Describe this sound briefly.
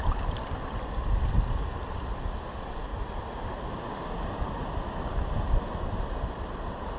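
Wind buffeting the microphone in uneven gusts, over the steady wash of ocean surf running through shallow water.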